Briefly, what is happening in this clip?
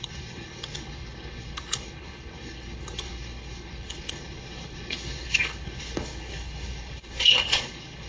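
Light, irregular clicks of a laptop's keys or touchpad over a low room hum.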